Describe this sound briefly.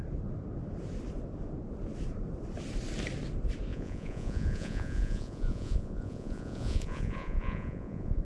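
Wind buffeting the microphone.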